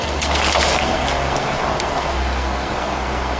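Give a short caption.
Ferruginous hawk bathing in a shallow tub of water: splashing and water flicked by its wings and body.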